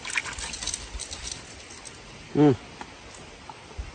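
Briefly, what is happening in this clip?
Light, scattered clicks and jingles of fishing tackle being handled: a lure's hooks and a baitcasting rod and reel.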